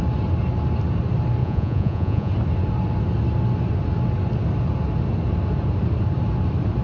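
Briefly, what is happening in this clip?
Cabin noise of a Boeing 787-8 heard from a window seat over the wing, on approach with flaps extended. A loud, steady, deep rumble of the GEnx engines and rushing air, with a faint steady whine above it.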